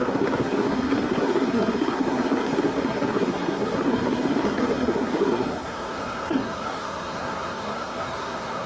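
Machine spindle running while a small drill bit bores a 1/8-inch pin hole in a chuck-held part. The cutting noise runs for about six seconds and then stops as the bit comes out of the work, leaving the steady hum of the running motor. A sharp click follows shortly after.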